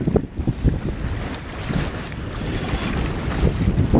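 Wind blowing across the microphone, a steady rushing noise with a few faint clicks.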